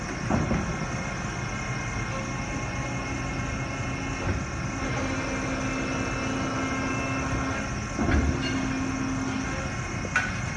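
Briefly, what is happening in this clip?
Fasti 225-32-6 servo-hydraulic CNC folding machine running with a steady hum.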